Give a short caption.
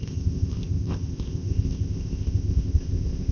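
Wind rumbling on the microphone in open country, with a faint steady high-pitched whine and a few faint ticks.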